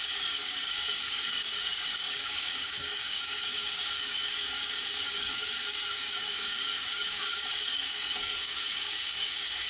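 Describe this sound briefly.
Water running steadily, an even hiss that does not change.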